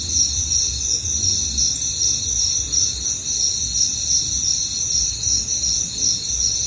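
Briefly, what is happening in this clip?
A cricket chirping steadily in a high-pitched trill of rapid, even pulses.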